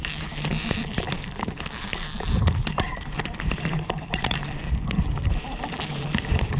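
Giant honey bees (Apis dorsata) humming steadily around their combs, close to the microphone, with frequent knocks and scrapes of hands and rope against the bark.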